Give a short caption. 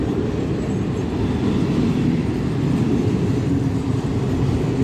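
Freight train of open coal wagons rolling past close by: a loud, steady rumble of steel wheels on the rails.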